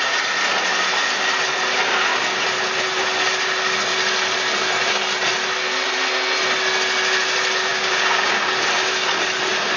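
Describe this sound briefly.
Core drill boring a large hole through a house wall, its motor running steadily under load with a grinding cut. A vacuum hose draws off the dust alongside.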